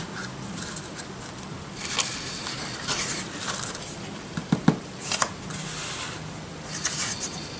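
Sheets of cardstock handled and slid across a tabletop: scattered rustling and scraping, with a couple of light taps a little past the middle.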